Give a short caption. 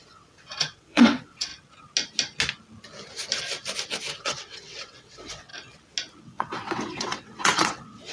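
Parts and tools being handled on a repair bench: stretches of rubbing and scraping, broken by irregular sharp knocks.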